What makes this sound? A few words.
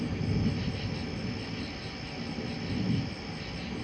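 insects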